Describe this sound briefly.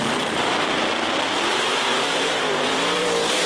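Drag cars' engines revving hard and launching down the strip, their pitch climbing, holding high and dropping as they pull away and shift.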